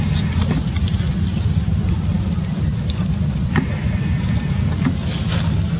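Dry leaves and twigs crackling now and then as the monkeys move on them, over a steady low rumble.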